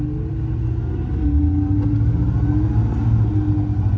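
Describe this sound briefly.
Off-road trucks' engines running and revving under load while climbing a steep dirt trail, with the pitch rising and falling as the throttle changes. The sound changes abruptly several times as the footage cuts between vehicles.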